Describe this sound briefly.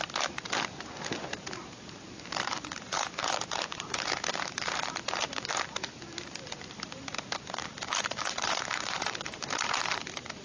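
A 3x3 Rubik's Cube's plastic layers being turned quickly by hand: bursts of rapid clicking and rasping turns, broken by short pauses between sequences.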